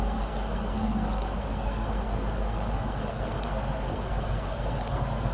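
Four sharp computer mouse clicks, spaced out over several seconds, against a faint steady background hum.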